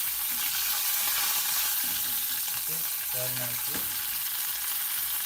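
Curry leaves, dry red chillies, cumin and mustard seeds sizzling and spluttering in hot coconut oil: the tempering (tadka) for dal, a loud, steady, high hiss.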